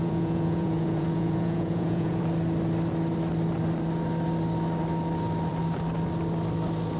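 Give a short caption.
Motorboat engine running steadily at towing speed, its pitch shifting slightly a couple of times, over the rush of wind and water spray from the wake.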